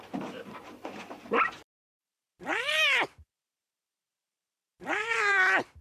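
Lion cub mewing: a short stretch of softer calls and noise, then two drawn-out mews about two seconds apart, each rising and then falling in pitch.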